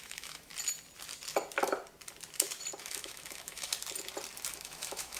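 Plastic parts bag crinkling and rustling as gloved hands unwrap the small pieces of a valve spring compressor tool, with light clicks and taps as the pieces are handled. The loudest rustles come a little under two seconds in.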